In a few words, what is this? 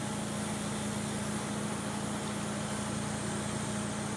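engine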